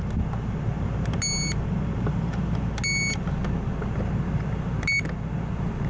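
Power probe circuit tester beeping three times, a short high beep each time its tip touches a fuse that has power, a sign the fuse is good; the third beep is shorter. A steady low hum runs underneath.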